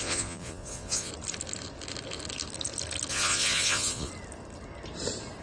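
Water poured into a Range Rover's sunroof drain channel, splashing and dripping irregularly, then stopping about four seconds in. It is a test of whether the drain is clear, and the drain is not taking the water away quickly.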